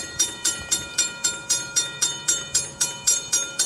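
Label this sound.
crossing bell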